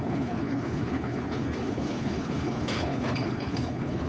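Steady low background rumble with a few sharp clinks of tableware near the end, chopsticks tapping small ceramic dishes.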